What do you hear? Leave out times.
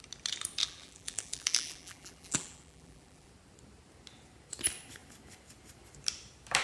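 Plastic lip gloss tubes with umbrella-shaped caps handled close up: caps pulled off, plastic clicking and tapping. It comes as scattered sharp clicks with short scrapes between.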